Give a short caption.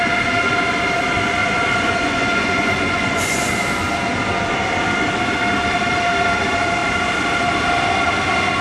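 A long ICE high-speed train rolling past on curved track, its wheels and running gear giving off several steady high-pitched squealing and whining tones.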